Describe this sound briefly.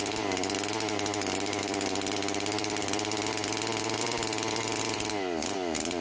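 Farmertec G444 chainsaw, a two-stroke Stihl MS 440 clone run as a bare powerhead without bar or chain, running on its first start.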